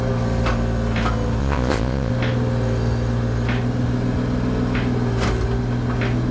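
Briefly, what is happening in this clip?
Bobcat E35 mini excavator's diesel engine running steadily, heard from inside the cab, with a higher whine that shifts in pitch now and then as the arm works. Sharp clicks and knocks come scattered throughout.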